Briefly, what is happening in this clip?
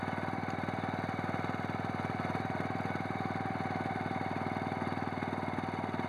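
Small engine of a walk-behind cultivator running at a steady speed as it works the soil between rows of Welsh onions.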